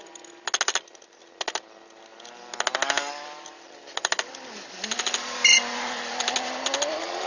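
Bursts of rapid clicking and scraping as a pointed metal tool chips at the resin potting of a motorbike ignition coil held in a steel bench vise, with one ringing metal clink about five and a half seconds in. Under it an engine hums, rising and falling in pitch.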